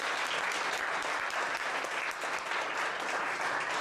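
Audience applauding: a room of people clapping steadily.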